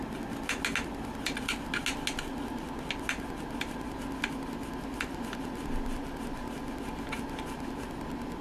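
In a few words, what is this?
clicks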